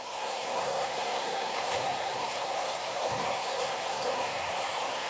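Steady rushing noise that steps up a little about half a second in and drops away just before the end.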